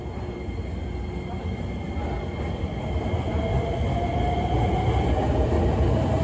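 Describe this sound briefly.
Hankyu Kyo-train Garaku electric train pulling out of the platform.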